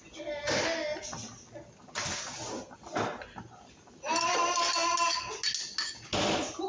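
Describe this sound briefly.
A metal spoon clinking and scraping against a bowl and a loaf pan as ketchup glaze is spooned onto meatloaf.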